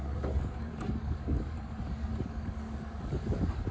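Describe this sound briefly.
Diesel engine of a Doosan DX140W wheeled excavator running steadily while the arm and bucket are moved out, with wind buffeting the microphone.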